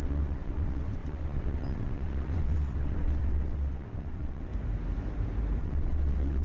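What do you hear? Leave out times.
Steady low rumble of road and tyre noise heard inside a car cruising on a freeway, with a couple of faint clicks.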